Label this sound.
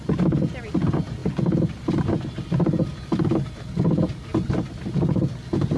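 paddle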